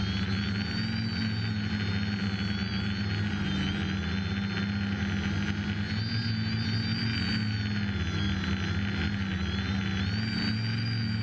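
SK450 quadcopter in flight, its four Sunnysky X2212 980 kV brushless motors spinning Graupner 10x5 propellers, heard close up from its onboard camera. A loud, steady propeller drone with a high motor whine that wavers slightly in pitch as the throttle changes.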